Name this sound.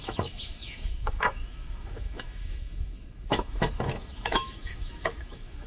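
teapot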